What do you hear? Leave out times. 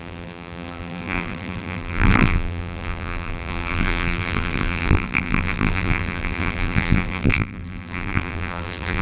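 Fishing rod and baitcasting reel being handled in a boat: a few sharp clicks and knocks.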